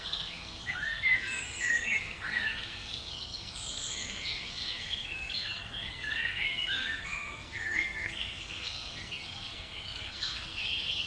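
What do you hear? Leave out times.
Woodland birdsong: several songbirds singing at once, a dense overlapping stream of quick chirps and trills over a faint steady hiss.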